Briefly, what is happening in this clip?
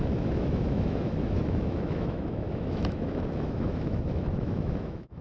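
Wind buffeting the microphone of a mountain bike's on-board camera at speed, mixed with the rumble and rattle of the bike rolling over a dirt trail.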